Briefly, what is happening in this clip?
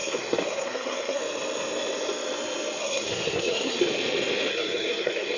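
Vortex TORNADO 4-inch venturi dredge running, heard underwater: a steady mechanical drone and rush of water.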